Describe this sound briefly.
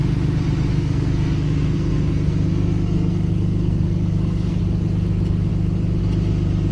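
6.7-litre Cummins turbo-diesel in a Dodge Ram 2500 idling steadily through a 4-inch exhaust: an even, low engine drone.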